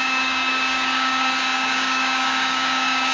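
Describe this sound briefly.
Handheld electric hair dryer running steadily, blowing on a wet cat to dry its fur, a steady rush of air with a motor hum and a high whine. It starts abruptly.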